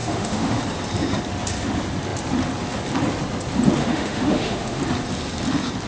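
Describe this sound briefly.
A ridden horse's hoofbeats on soft dirt arena footing, dull thuds coming in an uneven rhythm as it moves around the ring.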